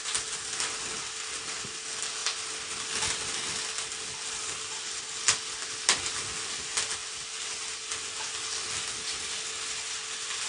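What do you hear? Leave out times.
Sliced onion sizzling in hot coconut oil in a kadai.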